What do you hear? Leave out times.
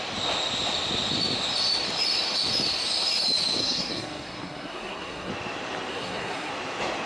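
Kanto Railway KiHa 2201 diesel railcar pulling into a station over a steady rumble.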